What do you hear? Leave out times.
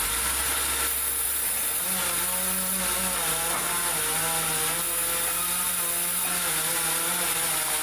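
Sawmill saw running steadily while it cuts a large meranti hardwood log, a constant mechanical whine over a noisy hiss.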